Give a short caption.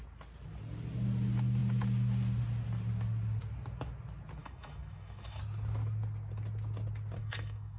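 Small scattered clicks and taps of a wire and plastic console parts being handled.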